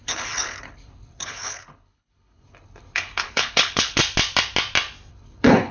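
Hand tools being handled on a benchtop milling machine. Two short scraping rustles come first, then after a brief break a quick run of about ten sharp metallic clicks over two seconds, and one louder knock near the end.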